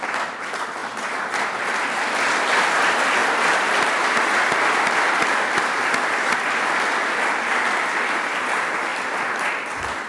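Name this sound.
audience applause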